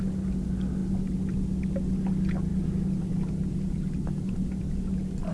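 Steady low hum and rumble of a boat motor, holding one pitch throughout, with a few faint scattered ticks over it.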